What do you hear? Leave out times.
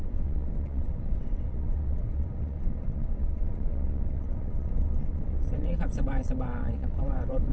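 Steady low rumble of road and engine noise inside a moving car's cabin. A man's voice speaks briefly a few times over it.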